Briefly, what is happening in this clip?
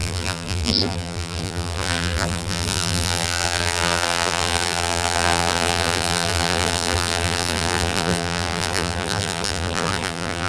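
A hot pan over a campfire sizzling, with scattered crackles and pops.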